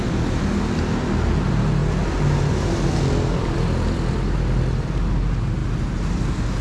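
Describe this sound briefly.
Busy city road traffic: a steady rumble of vehicle engines and tyres, swelling a little as vehicles pass.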